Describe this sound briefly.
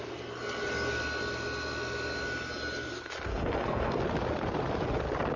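1984 Amana 24,000 BTU air conditioner running with a steady low hum.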